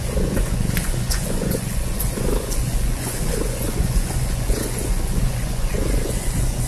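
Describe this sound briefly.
Domestic cat purring faintly and steadily.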